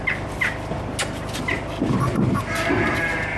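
Sheep bleating, with short high chirps and small clicks in between and a longer call near the end.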